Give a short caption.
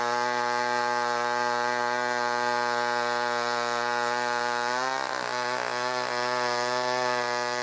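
Homelite Super 66 two-stroke chainsaw cutting logs at full throttle.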